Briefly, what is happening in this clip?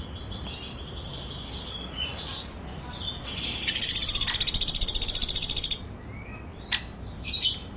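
Woodpecker calling.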